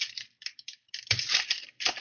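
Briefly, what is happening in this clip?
Foil-wrapped trading card packs and their cardboard box being handled: bursts of crinkling and rustling wrapper and cardboard noise.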